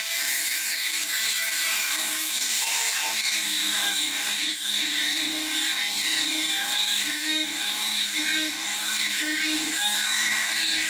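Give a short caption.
Handheld rotary tool with a sanding drum running continuously, its motor whine wavering in pitch as the drum is worked against the steel claw of a hammer to shape it.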